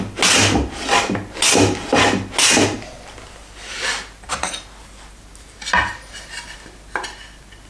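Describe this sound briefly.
Hand plane cutting wood: two long strokes along the edges of boards clamped together.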